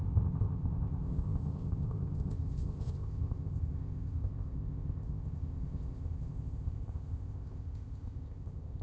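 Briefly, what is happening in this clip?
Car driving along, heard from inside the car: a steady low rumble of engine and road noise.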